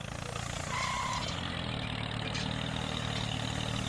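Tractor engine running steadily with a low, even chug.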